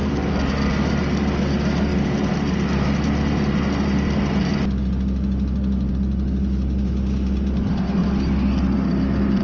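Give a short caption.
Massey Ferguson compact tractor engine running steadily under way.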